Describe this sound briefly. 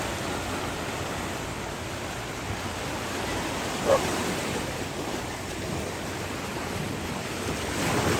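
Ocean surf: low waves breaking and washing up the beach.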